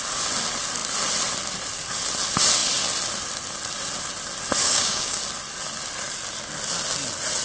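Hot wax fire burning with a steady sizzling hiss, flaring louder with a sharp crack about two and a half seconds in and again about four and a half seconds in. The sound cuts off abruptly near the end.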